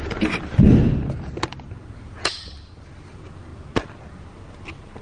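A heavy thump about half a second in, then two sharp single knocks a second and a half apart, over a low steady rumble.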